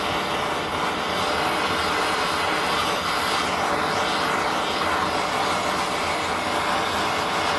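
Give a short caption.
Handheld propane torch burning with a steady hiss of flame while it is played over pineapple rings to caramelize their sugar.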